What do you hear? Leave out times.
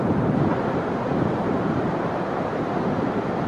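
Steady loud rumbling noise throughout.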